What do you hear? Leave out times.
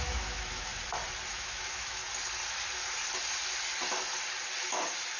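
Thick spiced potato curry sizzling in a metal kadai while a steel slotted spatula stirs it, with a few scrapes and taps of the spatula against the pan.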